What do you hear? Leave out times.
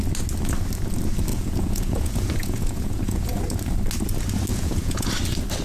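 Split wood logs burning in a stone fireplace: a steady low rumble of flames with irregular sharp pops and crackles from the logs.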